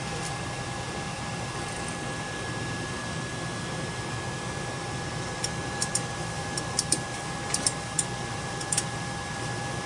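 FLSun Q5 delta 3D printer running, with its fans humming and a steady high whine, as the print head finishes and rises away from the bed. A handful of sharp clicks sound in the second half.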